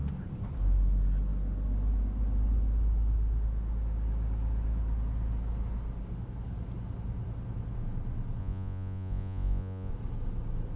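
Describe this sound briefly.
Scania S460 truck's 13-litre straight-six diesel and road noise heard from inside the cab while driving: a steady low drone whose pitch steps up or down a few times as the engine speed changes.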